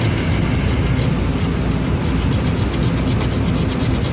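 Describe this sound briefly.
Small steel hand file with teeth on its edge, drawn across the bit of a brass barrel key held in a vise to cut a ward slot.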